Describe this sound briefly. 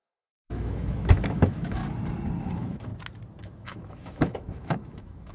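Ford Super Duty pickup's driver door being handled and opened and someone getting into the cab.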